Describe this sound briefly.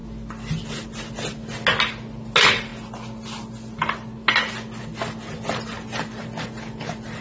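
White plastic rolling pin working bread dough on a hard countertop: quiet rubbing and rolling, broken by several sharp knocks as the pin is set down on or bumped against the counter.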